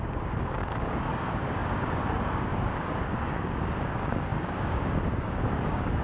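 Steady wind and road noise from a moving car, with wind rushing over the microphone.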